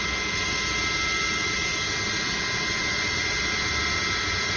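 Chevalier QP2033-L CNC vertical machining center running a program: a steady hiss with several steady high whining tones, very quiet for a machine of its kind.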